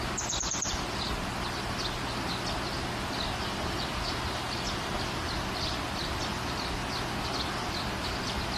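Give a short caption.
Sliced onions frying in hot ghee and oil in a frying pan: a steady sizzling hiss with scattered crackles.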